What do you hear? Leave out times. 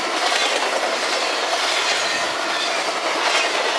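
Steel wheels of a passing trailer-on-flatcar intermodal freight train rolling on the rails, giving a steady, continuous rolling noise as the trailer-loaded flatcars go by.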